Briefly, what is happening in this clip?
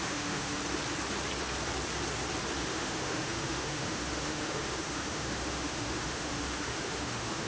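Small garden waterfall pouring steadily down a rock face and splashing into a shallow pool.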